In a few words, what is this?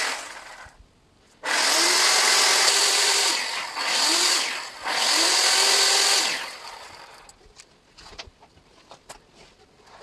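chainsaw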